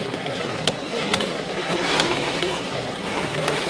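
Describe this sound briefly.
Heavy rain mixed with small pea- to nickel-size hail hitting a car's windshield and roof, heard from inside the cabin: a steady loud hiss of rain with many sharp ticks scattered through it as hailstones strike.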